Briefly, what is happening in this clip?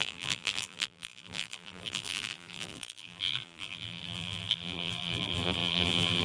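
Wind noise on a bike-mounted action camera's microphone while cycling.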